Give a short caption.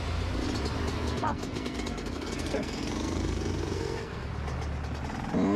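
A Yamaha YZ125 single-cylinder two-stroke dirt bike engine.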